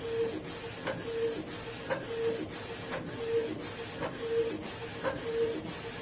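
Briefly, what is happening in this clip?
Canon Pixma MG2570S inkjet printer printing a page.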